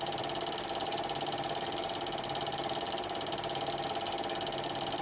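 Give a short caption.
8mm film projector running.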